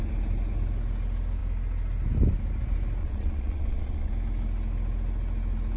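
Tractor engine idling steadily with a low hum, with one short low thud about halfway through.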